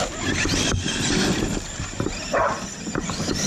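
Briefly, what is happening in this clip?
Traxxas E-Revo 2.0 and X-Maxx electric RC monster trucks driving over a stone pile: brushless motors whining up and down in pitch with the throttle, over the crunch and scrabble of tyres on loose gravel.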